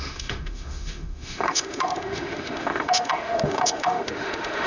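Masking tape being pulled off the roll and laid along the edge of a car roof: a series of sharp crackling snaps, then a longer pitched screech of tape peeling off the roll near the end.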